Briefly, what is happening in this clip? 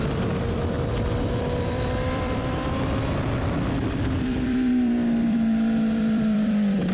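Honda CBR1000RR's inline-four engine pulling under way.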